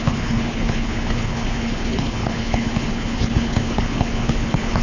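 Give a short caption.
Light irregular clicks of a stylus tapping on a tablet screen while writing, over a steady low hum and background hiss.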